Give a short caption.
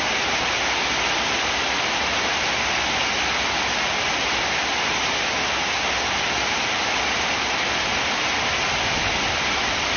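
Steady rain falling: an even, unbroken hiss.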